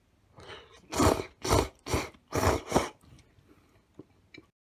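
A person slurping udon noodles: five short, loud, hissy slurps in quick succession, then a couple of faint clicks before the sound cuts off.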